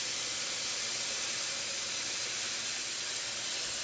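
Tap water running steadily from a kitchen faucet into a plastic pitcher as it fills.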